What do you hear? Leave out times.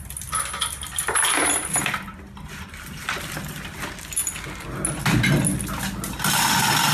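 Steel lifting chain clinking, rattling and clanking as it is pulled and hooked around a plastic-wrapped engine, with several sharp metal clanks.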